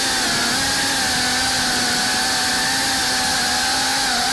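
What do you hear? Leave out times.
GEPRC FPV quadcopter's brushless motors and propellers whining loudly, heard through the onboard camera. The pitch dips and levels off as the throttle changes.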